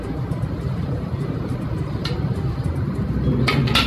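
Steady low background rumble, with a light click about halfway through and two sharper knocks near the end as the machete is handled.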